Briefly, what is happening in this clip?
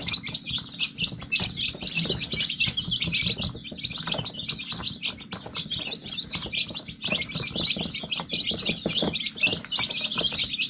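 A brood of five-day-old chicks peeping constantly, many high, short cheeps overlapping without a break.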